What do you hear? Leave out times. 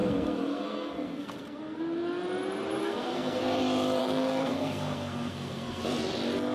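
A Kawasaki racing motorcycle's engine revving.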